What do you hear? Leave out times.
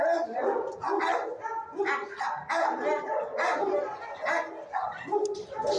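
Shelter dogs in their kennels barking, yipping and howling, the calls overlapping almost without a pause.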